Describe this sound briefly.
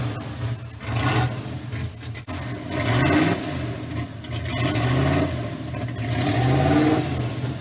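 Loud 1983 Camaro V8 with open exhaust headers, running just after start-up with the throttle blipped several times, each rev rising and falling back to idle.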